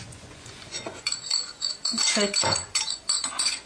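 Metal spoon clinking and scraping against the sides of a small bowl while stirring oils and shea butter together: a quick, irregular run of light clinks starting about a second in.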